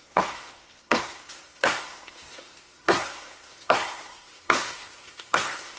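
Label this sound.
chopping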